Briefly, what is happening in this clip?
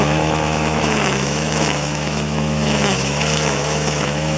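String trimmer (weed eater) running at high speed while cutting grass and weeds.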